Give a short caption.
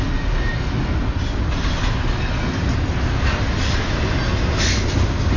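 Double-stack intermodal container cars rolling slowly past at restricted speed: a steady low rumble of steel wheels on rail, with scattered knocks and clanks.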